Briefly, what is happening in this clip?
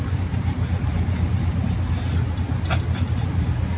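Mechanical pencil scratching on paper in many short, irregular strokes, over a steady low hum.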